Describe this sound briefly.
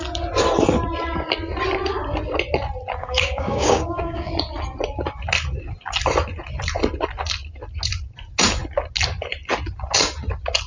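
Close-miked mouth sounds of eating with the fingers: chewing, lip-smacking and sucking chickpea curry off the fingertips, heard as a run of sharp, wet clicks.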